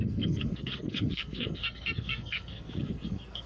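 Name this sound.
bird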